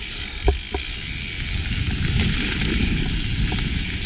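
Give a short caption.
Mountain bike riding fast down dirt singletrack: tyres rolling over the dirt with a low rumble and a hiss, and scattered sharp knocks and rattles from the bike over bumps.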